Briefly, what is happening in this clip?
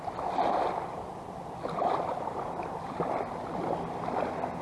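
Shallow seawater lapping and swishing at the shoreline, with short louder surges of splashing now and then. A low steady hum runs underneath.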